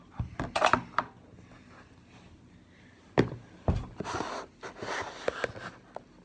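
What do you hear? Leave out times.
A plastic food-storage container with a snap-on lid being handled: scattered sharp clicks and knocks, with short rustling scrapes in between.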